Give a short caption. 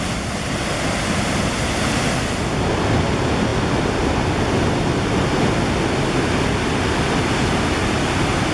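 The Chagrin River's waterfall roaring in flood, swollen by heavy rain: a loud, steady rush of water pouring over the falls and churning in the pool below.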